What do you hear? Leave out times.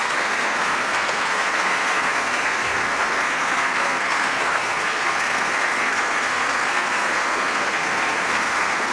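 Large audience applauding, steady and unbroken.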